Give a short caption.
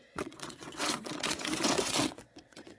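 Lego pieces and minifigures clattering against each other and a plastic storage drawer as a hand rummages through them: a long stretch of rattling.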